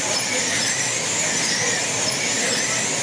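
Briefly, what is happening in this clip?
Several wing slot cars racing round the track together, their electric motors making a steady high-pitched whine that warbles up and down without a break.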